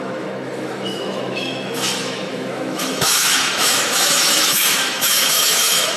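Loaded barbell with bumper plates clanking as it is pulled from the floor and caught about three seconds in, then dropped to the floor with a series of rattling impacts as the plates bounce.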